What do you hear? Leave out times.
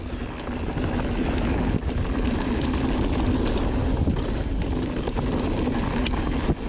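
Mountain bike riding fast down a dirt trail: wind rushing over the camera microphone and the knobby tyres rolling over dirt and roots, with short clicks and rattles from the bike over bumps.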